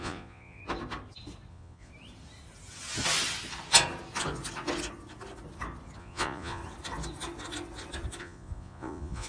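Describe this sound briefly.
Sheet-metal grill parts being handled and fitted together: rubbing and scraping with scattered clicks and knocks, and two longer stretches of dense rapid clicking and rasping later on.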